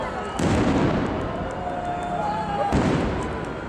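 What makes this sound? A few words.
fireworks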